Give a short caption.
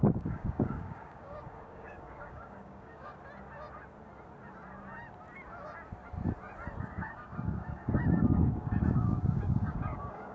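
A large flock of geese honking, with many overlapping calls all the way through.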